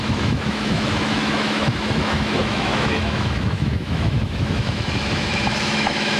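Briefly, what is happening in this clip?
Small motor boat's engine running steadily underway, with wind buffeting the microphone.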